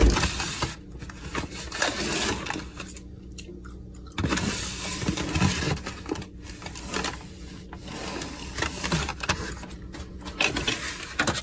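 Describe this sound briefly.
Kitchen handling noises: scattered knocks, clatters and rustling as a bowl, a plastic tray and things in an open refrigerator are handled.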